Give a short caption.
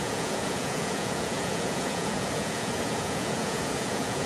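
Low waterfall pouring into its plunge pool: a steady, unbroken rush of falling water.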